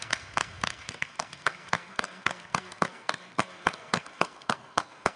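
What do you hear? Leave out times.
Applause: a burst of hand clapping from a small group.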